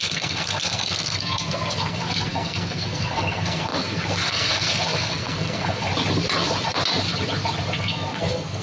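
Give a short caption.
Water poured in a thin stream into the sauce in a wok, splashing into the liquid.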